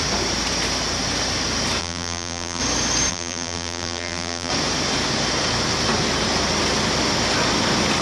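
Steady outdoor background: a continuous high-pitched insect drone over a low hum, with no distinct events.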